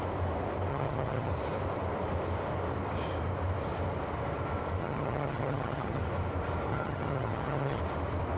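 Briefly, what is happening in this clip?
MTR M-Train electric multiple unit heard from inside the car while running between stations: a loud, steady rumble of wheels on rail and running gear with a strong low hum.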